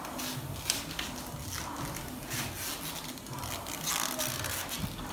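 Concept2 rowing machine being rowed hard: its air-resistance flywheel whooshes in surges with each stroke.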